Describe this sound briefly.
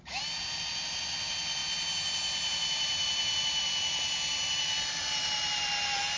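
Cordless drill with a 5/16-inch bit boring through a rubber snow plow cutting edge. The motor gives two short blips.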